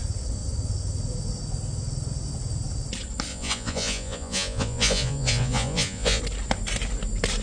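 Insects trilling steadily; from about three seconds in, a run of irregular sharp clicks and scrapes.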